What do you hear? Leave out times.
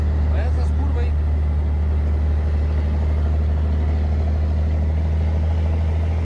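Scania 113H truck's inline-six diesel engine running under load, heard from inside the cab as a loud, steady low drone.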